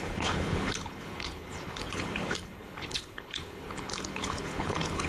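Close-up mouth sounds of a person chewing a piece of smoked salmon dipped in sambal terasi: a dozen or so irregular sharp clicks and smacks.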